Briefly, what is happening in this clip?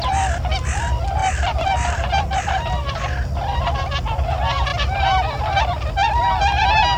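Flock of Bewick's swans (tundra swans) calling, many overlapping honking calls over a steady chorus of more distant birds.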